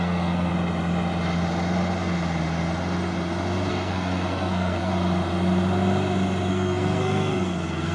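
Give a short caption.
Compact farm tractor's diesel engine running steadily under load while tilling wet paddy soil, growing louder as it comes closer.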